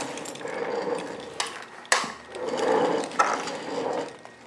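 Plastic watch band and case being pushed and worked together by hand: swelling rubbing and scraping sounds with about four sharp clicks.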